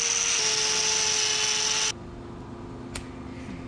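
Hand-held angle grinder with a hoof-trimming disc grinding cow hoof horn: a steady high whine over a grinding hiss, dipping slightly in pitch about half a second in as it bites, then cutting off about two seconds in, leaving a lower hum and one sharp click near the end.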